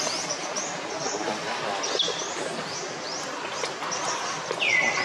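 Forest ambience: steady outdoor hiss with many small, high bird chirps, a sharp brief call about one and a half seconds in and a longer falling call near the end.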